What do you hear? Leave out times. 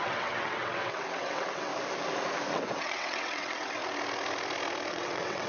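MD 500 helicopter's main rotor and turbine engine running loud and steady as it hovers with a tree-saw boom slung below.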